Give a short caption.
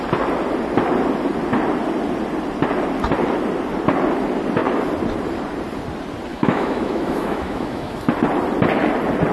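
Fireworks display: aerial shells bursting, with many sharp bangs over a dense crackle.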